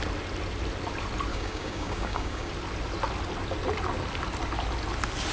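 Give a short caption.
Spring water flowing steadily through a stone channel, a continuous rushing trickle.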